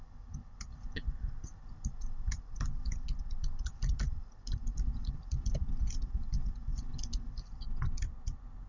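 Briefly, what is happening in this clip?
Continuous typing on a laptop keyboard: a dense, irregular run of key clicks with brief lulls.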